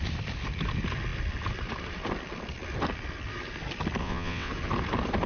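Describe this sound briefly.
Trek Farley fat bike riding over stony trail: the tyres rumble with a constant patter of knocks and rattles from the bike, and wind buffets the microphone.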